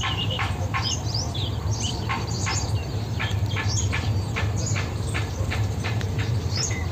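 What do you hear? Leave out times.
Small birds chirping: many short, high chirps and quick runs of rapid notes, coming and going throughout.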